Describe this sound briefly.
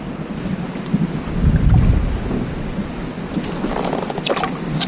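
Open-water ambience from a small kayak: wind on the microphone with low gusting rumbles, water lapping at the plastic hull and scattered knocks from handling fishing gear.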